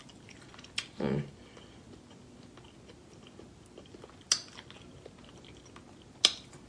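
A person quietly chewing a fried salmon croquette, with a few sharp mouth clicks and a short hummed "mm" about a second in.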